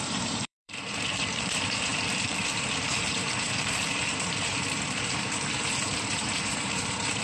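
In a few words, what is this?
frying food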